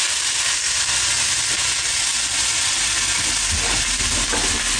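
Beef steak sizzling loudly in a hot, oiled non-stick frying pan. The sizzle holds steady, then cuts off suddenly near the end.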